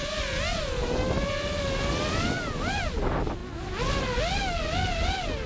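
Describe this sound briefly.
FPV freestyle quadcopter's brushless motors and propellers whining. The pitch swoops up and down with the throttle, with several sharp drops, over steady wind rush on the onboard camera's microphone.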